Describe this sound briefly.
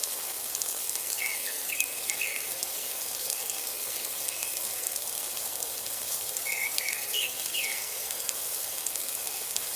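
Steady rain hiss.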